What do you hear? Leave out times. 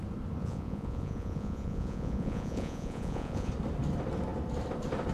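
Tram running along its track, heard from on board.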